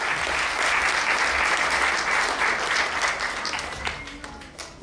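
Audience applauding, swelling quickly at the start and dying away over the last second or two.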